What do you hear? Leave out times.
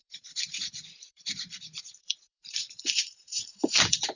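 Plastic pry tool and gloved hands working a battery cell free of its adhesive inside a MacBook Pro's aluminium case: scattered quiet scrapes, rustles and clicks.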